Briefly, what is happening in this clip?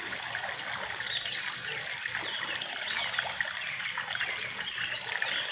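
A faint, steady trickle of spilling water.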